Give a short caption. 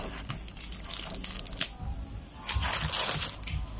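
Plastic courier bag and paper packaging crinkling and rustling in irregular bursts as they are handled.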